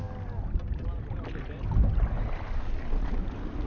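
Wind rumbling on the microphone over water sloshing at the side of a boat as a fish is lifted out beside the hull, with a single dull thump about halfway through.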